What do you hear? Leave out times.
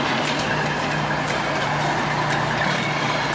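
A steady engine-like running noise: a low hum under a constant hiss, with a few faint high clicks.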